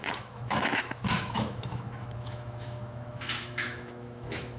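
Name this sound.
clicks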